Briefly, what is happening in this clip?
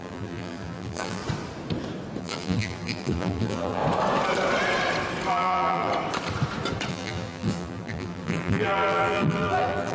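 Badminton match heard in an indoor arena: sharp clicks and knocks from racket strikes on the shuttlecock and players' footwork on the court, with a voice speaking over the hall in several stretches.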